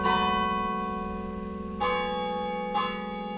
pintsch, church, bells
At the St. Maximilin Church of Pintsch.
The 3oclock bells on a hot, mellow windy summer day.
Pintsch, Kirche, Glocken
Bei der St. Maximilian-Kirche in Pintsch. Die 3-Uhr-Glocken an einem heißen, milden windigen Sommertag.
Pintsch, église, cloches
À l’église Saint-Maximin de Pintsch. Le carillon de 15h00 un doux soir d’été chaud mais venteux.
Kiischpelt, Luxembourg, 11 July 2011